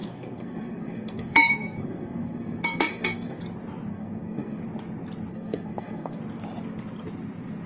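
Eating utensil clinking against a bowl while eating noodles: one loud ringing clink about a second in, a quick run of three or four clinks about a second later, and faint small clicks in between.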